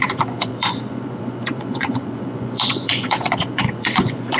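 Typing on a computer keyboard: a quick run of keystrokes in the first second, a pause, then a second run from just under three seconds in.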